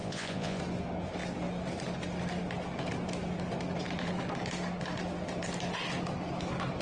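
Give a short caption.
Cardboard tea box being torn open and wrapped tea bags handled.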